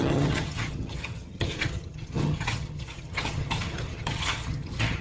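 A spoon stirring a moist grated cucumber and mango pickle in a plastic bowl, giving irregular scrapes and strokes.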